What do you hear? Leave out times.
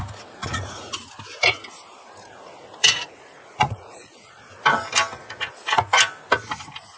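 Irregular clicks, knocks and light clatter of metal grill parts being handled, fitted and set down on a wooden table while a portable table-top gas grill is assembled.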